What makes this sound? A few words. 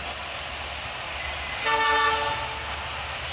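train horn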